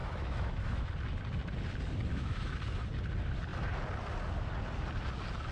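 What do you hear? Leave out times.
Wind buffeting a GoPro's microphone during a downhill ski run, a heavy low rumble, with the steady hiss of skis sliding over packed snow.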